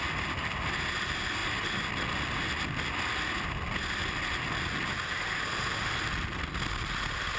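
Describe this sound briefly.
Skydiving freefall wind rushing over a helmet-mounted camera's microphone: a loud, steady rush of air at terminal velocity.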